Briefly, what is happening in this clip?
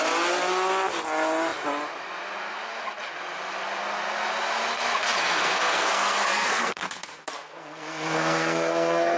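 Rally cars taken hard through bends one after another, engines revving high and dropping back on each gear change and lift, with tyre squeal.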